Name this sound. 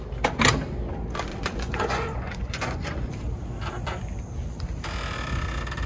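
screen door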